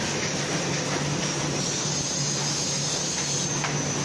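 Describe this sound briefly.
Muller Martini Amigo Plus perfect binder running.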